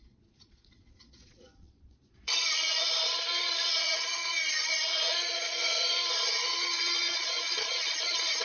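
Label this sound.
sandpaper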